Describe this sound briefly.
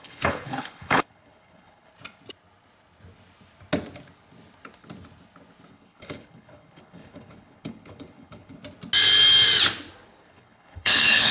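Cordless drill-driver whirring in short runs as it drives an outlet's mounting screws into the electrical box.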